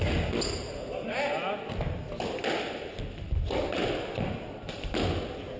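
A squash rally in an echoing court: the ball is hit by the rackets and smacks against the walls in a run of sharp impacts, a few tenths of a second to about half a second apart, with shoes squeaking briefly on the wooden floor.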